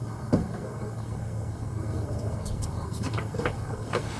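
Small clicks and scrapes of plastic headlight parts being handled and fitted at the back of the headlight housing, a few at first and more in the second half, over a steady low hum.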